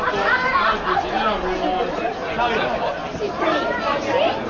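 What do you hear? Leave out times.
Several people's voices chattering and calling over one another, with no single voice or word standing out.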